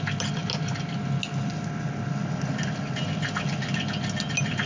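Metal spoon clinking against a bowl and a mini waffle maker's plate as thick batter is scooped and spread, a few sharp clinks in the first second and a half, then lighter ticking. A steady low hum runs underneath.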